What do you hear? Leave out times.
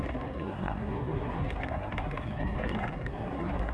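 Steady wind buffeting on a moving ride-mounted camera, over the rumble and rattle of tyres on a rough dirt and gravel track.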